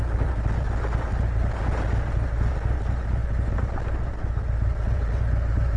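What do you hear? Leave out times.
Heavy, steady wind and road rumble on a helmet-mounted microphone as a Harley-Davidson touring motorcycle rides down a gravel road. The rider's voice comes through briefly a few times, without clear words.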